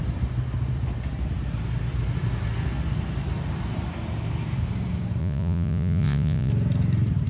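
Steady low rumble of street traffic with motorbikes, swelling as a vehicle passes about four and a half to six and a half seconds in. A few sharp light clicks come about six seconds in.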